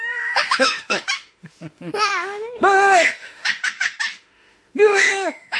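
A young child laughing in several high-pitched bursts.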